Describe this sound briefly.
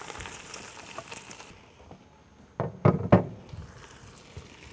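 Chicken pieces sizzling steadily as they brown in hot oil with onions in a stainless steel pot, stirred and turned with a wooden spoon.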